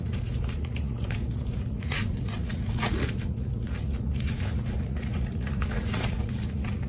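Candy wrappers crinkling and tearing as a lollipop and a Fun Dip packet are unwrapped by hand, in short irregular crackles over a steady low hum.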